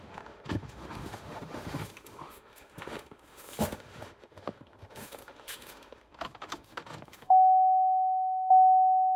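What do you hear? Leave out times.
Keys jangling, knocks and rustling as the driver opens the door of a Chevrolet Silverado HD and climbs into the cab.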